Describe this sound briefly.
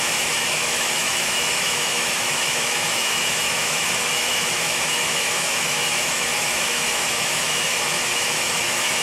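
Countertop blender running steadily with an even whine, grinding a sauce of tomatoes, dried chiles and broth.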